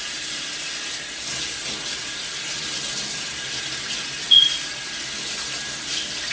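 Kitchen sink tap running steadily, water splashing into the sink as hands move under the stream. A brief high squeak about four and a half seconds in is the loudest moment.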